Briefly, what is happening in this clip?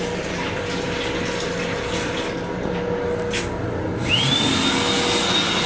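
Rail-car toilet flush cycle: water runs steadily into a stainless steel bowl over a constant hum, with a few scattered clicks.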